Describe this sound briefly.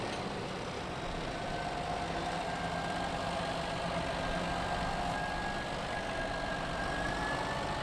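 Fendt 724 Vario tractor and trailed Grimme SE 150-60 potato harvester at work.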